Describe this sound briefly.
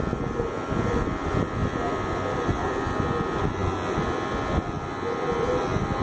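Battery-powered PRO LIZZE hair clipper running steadily, its blades cutting close to the scalp as it shaves a line into short hair.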